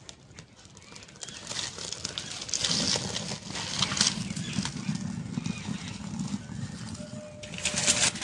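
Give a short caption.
Dry twigs and sticks rustling and crackling as they are pushed into a clay mud stove and catch fire.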